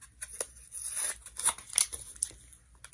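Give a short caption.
Hands fiddling with a small plastic white-out container, trying to get it open: scattered small clicks and taps.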